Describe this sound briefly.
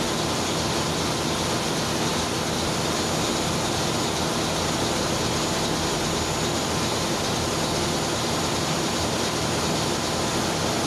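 Ship's in-line multi-cylinder diesel engine running steadily: a loud, even engine-room drone with a steady hum under a dense hiss.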